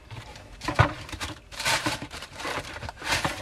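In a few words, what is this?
tissue paper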